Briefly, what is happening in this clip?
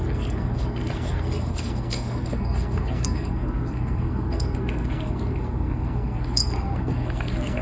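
Cats chewing and biting strips of meat.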